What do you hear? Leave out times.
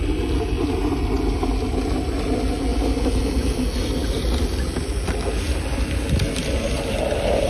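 Heljan 009 narrow-gauge model locomotive Lyn running with its coaches on model railway track: a steady rumble of motor and wheels.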